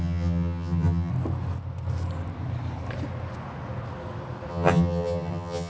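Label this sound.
mechanical hum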